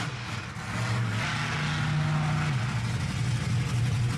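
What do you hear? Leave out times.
Monster truck engines running and revving.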